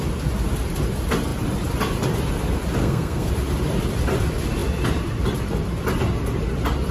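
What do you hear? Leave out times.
MTA R160 subway train running along an elevated station platform.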